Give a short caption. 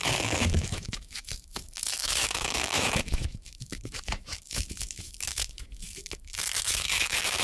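Hook-and-loop (Velcro) circles being peeled apart close to the microphone, giving crisp, crunchy rips.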